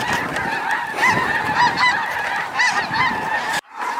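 A large flock of snow geese calling overhead: a dense chorus of many overlapping short, high honks. The sound cuts out for an instant near the end, then the chorus goes on.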